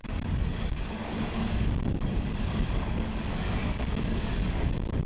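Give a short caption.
Freight train of coal hopper cars rolling past close by: a steady noise of steel wheels running over the rails.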